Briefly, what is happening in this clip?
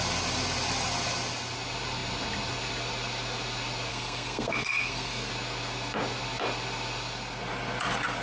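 Kitchen work sounds.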